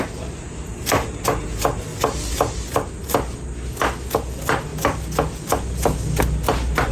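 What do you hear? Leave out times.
Chef's knife chopping ginger on a wooden cutting board.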